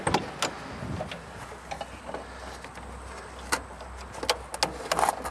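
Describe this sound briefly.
Scattered clicks and knocks of hands working at an old Volkswagen Beetle's open doors and under its dash, feeling for the hood release latch.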